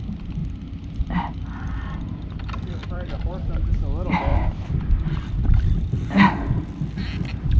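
A hooked bass struggling at the surface among lily pads: faint splashing under a steady low rumble, with a few short breathy vocal sounds.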